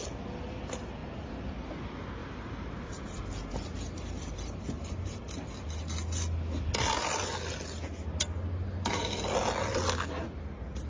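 Steel trowel scraping wet mortar along the top of a concrete block wall, with light taps and then two longer, louder scrapes in the second half, over a steady low hum.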